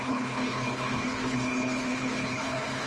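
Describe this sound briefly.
Handheld vacuum cleaner running steadily.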